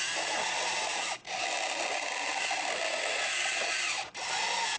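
Small continuous-rotation servo motor whirring as it drives a candy dispenser through a rubber-band belt, its pitch wavering as it struggles to turn the dispenser. The whirr breaks off briefly twice.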